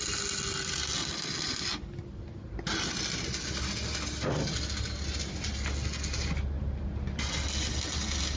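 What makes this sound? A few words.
welding arc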